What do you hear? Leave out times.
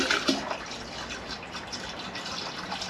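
Water being poured into a fuel jug of gasoline.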